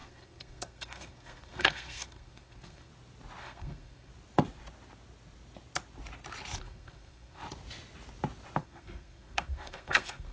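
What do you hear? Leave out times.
Pages of a glossy photo booklet being turned and handled by hand.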